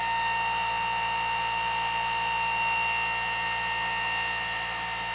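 Homemade pulse motor on a 12-volt, four-drive-coil run, going steadily: a constant high-pitched whine with higher overtones over a low buzz, holding the same pitch throughout.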